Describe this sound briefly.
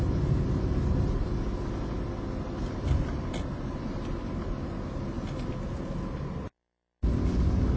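Car engine and road rumble heard inside the cabin while driving, the engine pitch rising and falling with speed.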